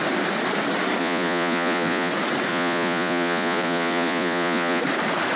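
Waterfall cascading over rocks close by: a steady, even rush of water.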